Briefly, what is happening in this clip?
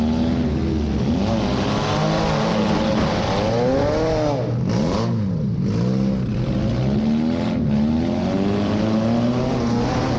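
Demolition derby car's engine heard from inside its gutted cab, revving up and down over and over as it is driven around the arena.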